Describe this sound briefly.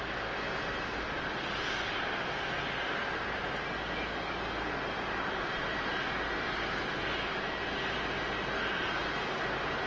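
Jet airliner engines running at an airport: a steady, even engine noise with a thin high whine running through it.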